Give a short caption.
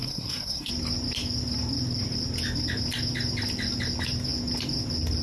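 Crickets trilling steadily and high-pitched throughout, over sparse clicks and smacks of hand-eating from a plate: fingers picking rice and fish, and chewing.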